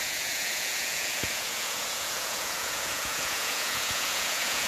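Steady rushing of a 93-foot waterfall, Overall Run Falls, heard as an even wash of water noise that grows slightly louder, with a couple of faint ticks.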